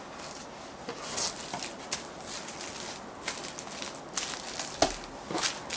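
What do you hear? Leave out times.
Kitchen food-preparation handling sounds: scattered light clicks, taps and rustles.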